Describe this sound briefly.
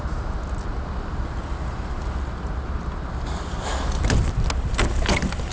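Low rumble of a small vehicle rolling over paving stones.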